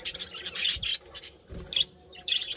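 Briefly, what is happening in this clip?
A colony of budgerigars chattering in rapid, high chirps and warbles: the mating calls of the flock.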